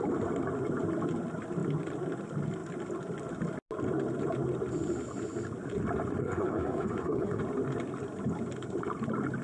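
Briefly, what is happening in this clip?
Scuba breathing heard underwater.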